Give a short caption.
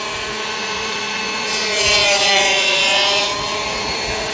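Bosch 12V cordless planer (GHO12V-08) running with a steady motor whine, cutting along the edge of an LP engineered-wood siding board in four passes. Each pass adds a louder hiss of chips being shaved off, and the whine drops slightly under the load.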